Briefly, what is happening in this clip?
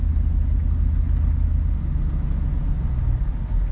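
Truck's V8-style exhaust, straight-through with dual X-pipes and no resonators, heard from inside the cab as the truck pulls away and cruises at low speed under light throttle.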